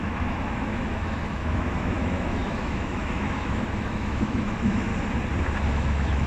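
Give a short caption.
Low, steady rumble of a vehicle engine running, growing slowly louder.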